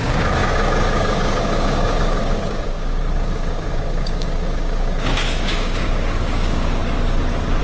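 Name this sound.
car engine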